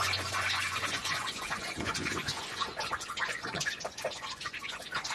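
Oil pouring in a stream from the underside of a Steyr tractor into a drain pan during a hydraulic and transmission filter change. The stream splashes, then gradually weakens toward dripping.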